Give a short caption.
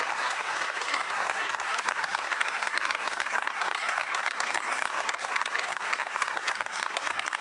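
Audience applauding: many people clapping at once. It starts suddenly, holds steady.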